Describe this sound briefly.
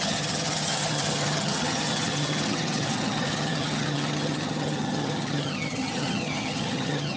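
Supercharged engine of a mini rod pulling tractor idling steadily.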